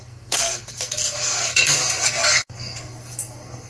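Metal spoon stirring and scraping in a stainless steel saucepan of water with rice and flower petals, with a couple of sharper clinks against the pan. About two and a half seconds in it breaks off, and a quieter steady simmering of the pot follows.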